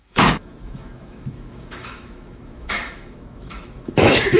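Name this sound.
balloon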